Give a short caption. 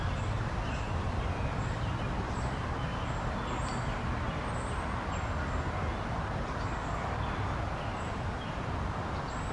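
Steady outdoor background noise with a low rumble, and faint, short high chirps scattered through it.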